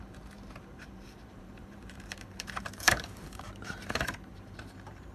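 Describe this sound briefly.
Backing paper being peeled off an adhesive label and the label pressed onto a plastic battery case: soft crinkling and light ticks.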